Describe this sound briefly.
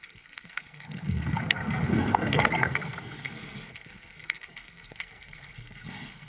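Muffled underwater gurgling and rumbling of a scuba diver's exhaled bubbles and water moving past the camera housing, coming in waves.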